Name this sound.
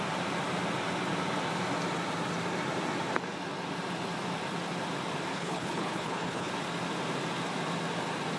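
car engine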